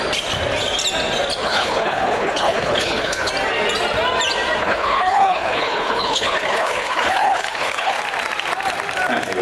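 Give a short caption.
Basketball game in a gym: the ball bouncing on the hardwood court and many short sneaker squeaks, over the chatter of spectators' voices in the echoing hall.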